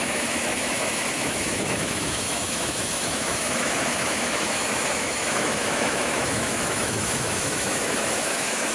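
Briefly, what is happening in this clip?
A John Deere 43 corn sheller shelling popcorn ears, driven by a John Deere 720 tractor: a loud, steady machinery noise with the tractor's engine running under it.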